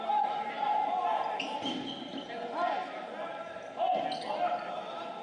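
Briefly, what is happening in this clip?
Dodgeballs bouncing and slapping on a hardwood gym floor now and then.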